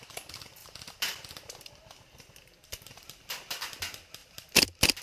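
Footsteps and gear rustling of an airsoft player on the move, with four sharp steps in quick succession near the end.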